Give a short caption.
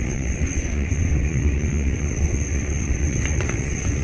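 Night insects, crickets, trilling steadily in one high unbroken tone over a low background rumble.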